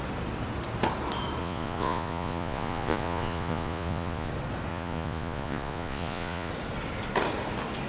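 Tennis balls struck by rackets and bouncing on a hard court during a doubles rally: several sharp pocks at uneven intervals, two of them close together near the end, over a steady background rumble.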